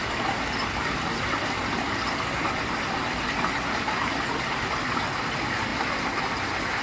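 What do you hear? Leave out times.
Running water of a garden pond's water feature, trickling and splashing steadily.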